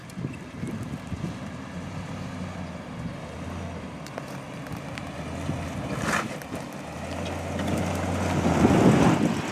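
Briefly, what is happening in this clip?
Chevrolet pickup truck's engine running as it drives through a sandy off-road wash in four-wheel drive.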